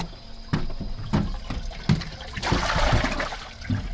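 A few knocks on the boat's metal deck, then about three seconds in a rush of splashing water lasting about a second as a channel catfish is dropped into the boat's livewell.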